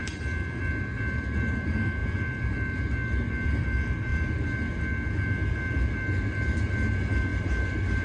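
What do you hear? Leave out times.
Freight train cars rolling past close by, a steady rumble of wheels on rail, with a constant high whine held over it.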